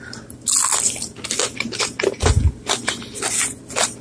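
A bite into a crispy battered fish fillet about a second in, followed by repeated crunching as the crisp batter coating is chewed, about two to three crunches a second.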